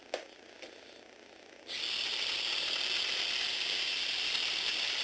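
Small electric motor and gearbox of a Lego Technic propeller vehicle starting up about two seconds in and running with a steady, high gear whine, then stopping near the end; a single click comes shortly before.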